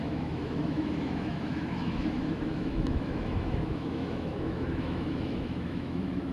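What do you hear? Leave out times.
Pilatus PC-12 NG's PT6A turboprop engine and propeller running on the ground.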